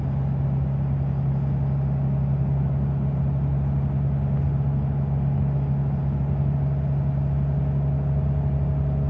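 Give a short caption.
Scania Wright Solar single-deck bus heard from inside the saloon while driving: a steady engine drone under road noise.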